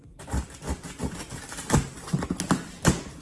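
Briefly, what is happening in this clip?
A cardboard meal-kit box being opened by hand: scissors cut it open and the flaps are pulled back.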